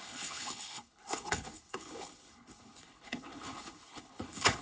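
Cardboard packaging sliding and rubbing as a box is opened: a sleeve slid off and the lid lifted, with a few soft knocks and one sharp tap near the end.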